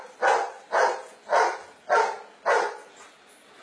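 A dog barking at an even pace, about two barks a second, six barks that stop about three seconds in. The dog is counting out its answer to the sum "10 minus 3" by barking.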